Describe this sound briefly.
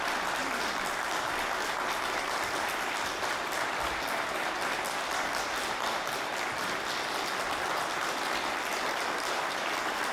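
Audience applauding at the close of a performance.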